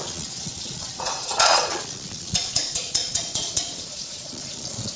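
Wire whisk stirring grits in a metal saucepan with a scraping sound, then a quick run of metal clinks against the pot about two and a half to four seconds in. Under it, the steady sizzle of a trout fillet frying in oil.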